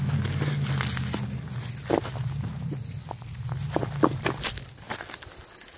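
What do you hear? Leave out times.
Small off-road engine working hard up a rocky hill climb.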